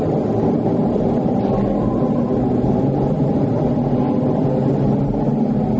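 Steady low rumbling drone with a few faint held tones, unchanging throughout.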